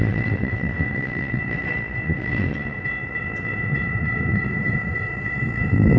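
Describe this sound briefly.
Amtrak Siemens SC-44 Charger diesel locomotive sounding its horn at a grade crossing: a short blast.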